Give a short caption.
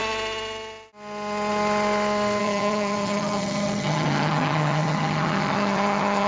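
Radio-controlled gasoline model helicopter (modified Vario gasoline trainer, 1.8 m rotor) running in flight, a steady engine note with rotor sound.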